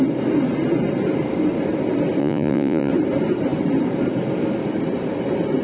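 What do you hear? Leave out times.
Passenger train coaches rolling past close by, a steady loud rumble of wheels on the rails.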